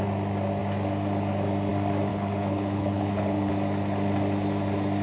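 Bosch Maxx Easycare washing machine's drum motor humming steadily as the drum turns at distribution speed, with a further tone joining about a second in. The machine is in its balancing thrash, tumbling an unbalanced load to even it out before the spin.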